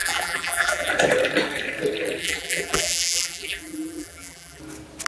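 Tea being poured from a porcelain teapot into a cup: a soft, faint trickle lasting about three and a half seconds. A sharp click comes near the end.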